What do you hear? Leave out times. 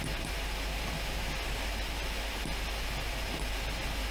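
Computer mouse clicking at irregular intervals, several clicks coming in quick pairs, over a steady low hum and hiss.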